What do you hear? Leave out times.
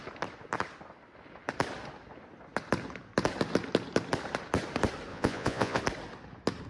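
Fireworks going off in quick, irregular succession: a stream of sharp bangs from shots and bursts.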